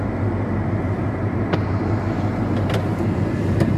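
A vehicle's engine running steadily, heard from inside the cab, with a low hum and a few faint clicks.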